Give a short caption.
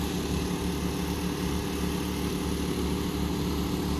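Several walk-behind power trowels (concrete "helicopters") with small petrol engines running steadily as they float fresh concrete, one close by.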